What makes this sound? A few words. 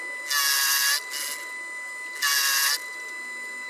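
milling machine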